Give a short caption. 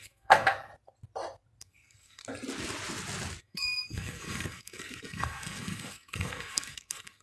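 Handling noise.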